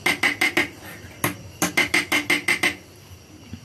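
Steel spoon clinking against a glass bowl while scooping out powder: a quick run of about four taps, then after a short pause a run of about eight more, each with a brief ringing chink.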